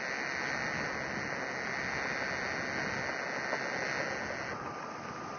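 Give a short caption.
Steady hiss of outdoor ambience.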